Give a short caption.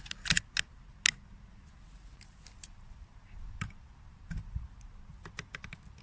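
Irregular light clicks and taps of hands handling a 3D-printed plastic gearbox and its steel output shaft, over a faint low rumble.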